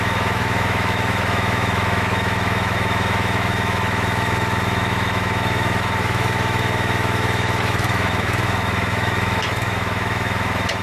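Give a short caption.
Small engine running steadily, driving a homemade hydraulic water-well drilling rig as it drills.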